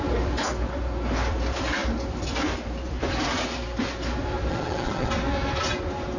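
Fishing boat's engine running with a steady low drone while a baited halibut longline is set from a tub over the stern. Irregular sharp clacks and rattles come from the gear, about eight of them.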